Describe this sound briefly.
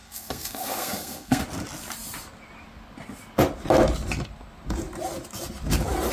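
Cardboard shoebox being handled and opened: irregular knocks of cardboard against the table and hands, with rubbing and sliding of the lid and inner sleeve between them.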